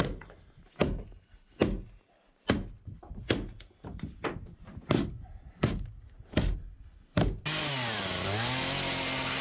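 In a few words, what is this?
hammer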